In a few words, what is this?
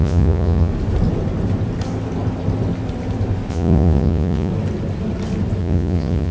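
thunderstorm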